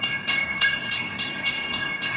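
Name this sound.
crossing bell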